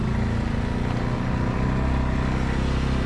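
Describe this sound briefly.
ATV engine running under way.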